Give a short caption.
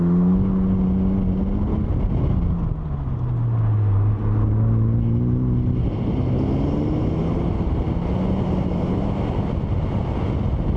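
Ford Focus engine heard from inside the cabin during a timed autocross run.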